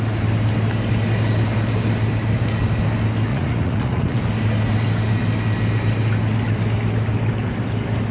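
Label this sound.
engine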